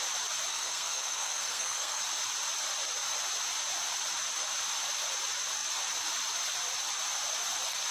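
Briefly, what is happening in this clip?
Steady tropical forest ambience.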